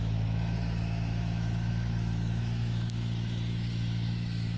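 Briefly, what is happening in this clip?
Side-by-side UTV engine idling steadily.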